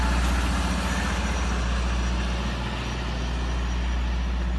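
Parked soft-serve ice cream truck idling, a steady low engine drone.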